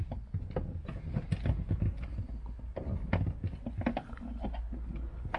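Irregular small clicks and knocks of hands working behind a stripped-out Peugeot 407 dashboard, plastic trim and wiring connectors tapping and rattling.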